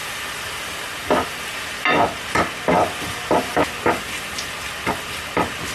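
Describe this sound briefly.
Wooden spatula knocking and scraping against a frying pan while stir-frying a crumbled tofu and vegetable mixture: irregular clicks and taps, some in quick clusters.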